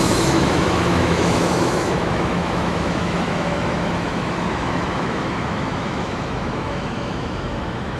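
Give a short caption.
An MBTA Neoplan electric trolley bus pulling away from a stop and passing close by: a steady electric hum, rising to a higher whine as it goes past, with three loud bursts of air hiss from its air system, the loudest as it passes.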